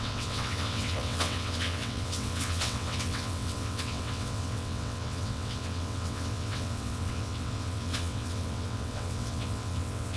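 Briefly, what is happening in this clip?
Dried fish deep-frying in hot oil in a wok.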